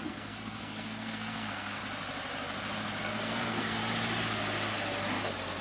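Suzuki Samurai's engine running at low, steady revs as it crawls through mud, slowly growing louder as the vehicle comes closer.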